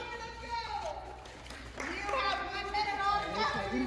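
Several women's voices talking and calling out over one another, echoing in a school gymnasium, busiest in the second half.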